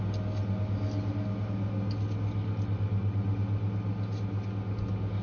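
Steady low mechanical hum, even throughout, with a few faint clicks of a knife cutting a tomato.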